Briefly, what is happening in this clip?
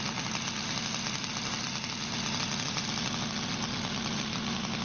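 Scale-model Ford 300 inline-six gasoline engine, its ignition timing and carburation still being adjusted: a few clicks and knocks.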